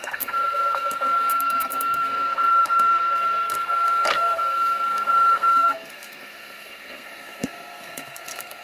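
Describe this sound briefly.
A 3D printer's stepper motors whining in short, changing tones, with small clicks and clatter of PC parts being handled.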